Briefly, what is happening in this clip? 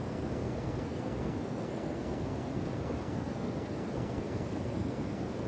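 Stream tumbling over low rock cascades and around boulders: a steady, unbroken rush of water.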